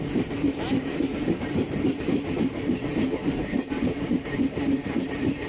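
Moving train heard from on board as it crosses a railway bridge: a continuous low rumble of wheels on rails that pulses unevenly several times a second.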